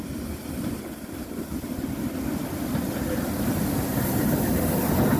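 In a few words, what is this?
steam train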